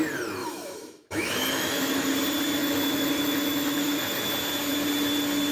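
Kenwood food processor motor blending hummus. It runs briefly and spins down with a falling whine, stops for a moment, then starts again about a second in and runs steadily.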